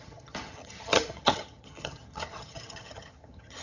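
Cardboard Panini Mosaic Football blaster box being handled and its end flap pried open: soft rustles and small clicks, with two sharp taps in quick succession about a second in.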